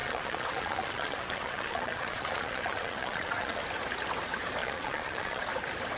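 A stream running steadily, an even wash of water noise.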